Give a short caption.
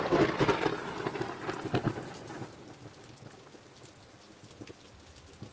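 Steady heavy rain with two thunderclaps.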